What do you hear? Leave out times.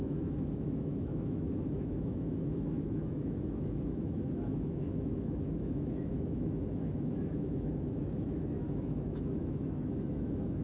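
Steady low rumble of an Airbus A320-214 in flight, heard inside the cabin by the wing: the hum of its CFM56 engines mixed with airflow noise, unchanging throughout.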